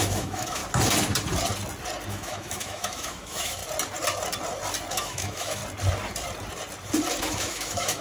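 Wire balloon whisk stirring milk in a stainless steel saucepan: a steady run of light scraping and clicking of the wires against the pan, with the milk swishing, as sugar is dissolved into the warming milk.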